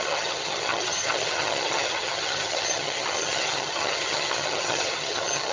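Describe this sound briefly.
Several Slot.it Ford GT40 slot cars running round the track together: a steady whir of small electric motors and the rattle of the cars in their slots, with short high beeps now and then.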